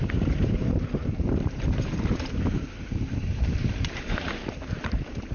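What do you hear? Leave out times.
Wind buffeting an action camera's microphone as a mountain bike rides fast down a dirt trail, with tyre noise on the dirt and frequent clicks and knocks from the bike rattling over bumps.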